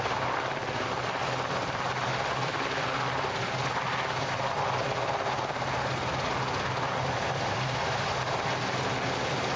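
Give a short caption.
Steady, unbroken engine drone with a constant low hum underneath.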